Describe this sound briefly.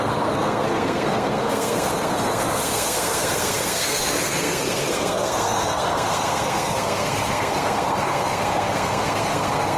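Petrol-engine-driven rice thresher with blower running steadily while threshing rice, a loud rattling drone over a low engine hum.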